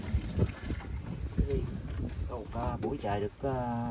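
Background voices that the recogniser could not make out: a few short utterances in the second half, then one voice holding a long, drawn-out note near the end.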